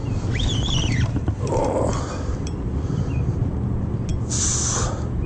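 Steady low rumble of wind on the camera microphone. A bird gives one short rising-and-falling call about half a second in, and there is a brief hiss about four and a half seconds in.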